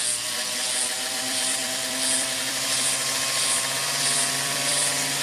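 Foot-pedal rotary handpiece with a diamond grinding bit running steadily, grinding the edge of cured epoxy down to a marked line. A soft high hiss pulses about one and a half times a second over the motor hum.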